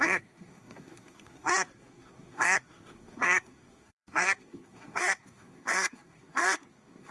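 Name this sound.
duck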